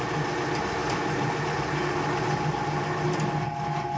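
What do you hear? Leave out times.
Hydraulic press's motor and pump running.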